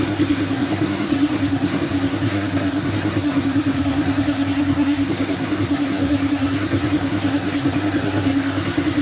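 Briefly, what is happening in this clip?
Air compressor running with a steady, even hum.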